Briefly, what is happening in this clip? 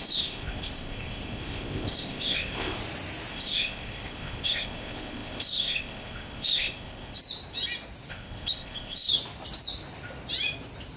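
Young house finch singing.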